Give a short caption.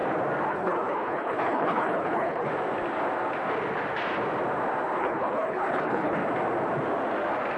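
Victorian steam beam pumping engines running.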